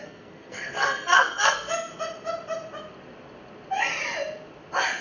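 A woman laughing: a run of about eight short, quick laughs, roughly four a second, then a further laugh-like burst with a falling pitch about four seconds in and another near the end.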